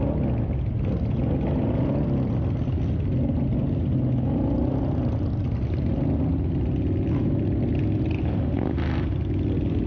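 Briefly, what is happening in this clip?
A group of Harley-Davidson touring motorcycles' V-twin engines running at low speed in a slow-moving column, the riding bike's own engine closest.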